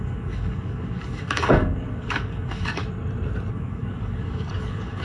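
A thick double deck of oracle cards being shuffled by hand: soft scattered clicks and rustles of card stock, with one sharp, much louder slap about one and a half seconds in.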